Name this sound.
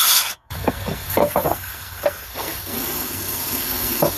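power tool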